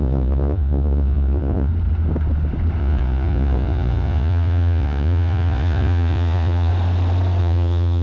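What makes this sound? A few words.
truck engine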